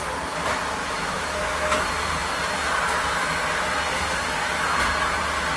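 Vacuum cleaner running with a steady rushing noise, and a brief knock about two seconds in.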